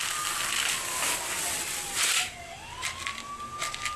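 Dried split lentils pouring from a plastic bag into a plastic bowl: a steady rattling hiss with a louder rush about two seconds in, then a few light clicks as hands move through the grains. A faint tone falls and rises again in the background.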